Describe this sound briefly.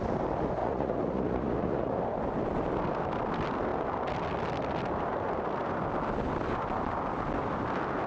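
Steady rushing noise of wind buffeting the microphone and skis sliding over packed snow during a downhill ski run, with a few faint scrapes of the ski edges.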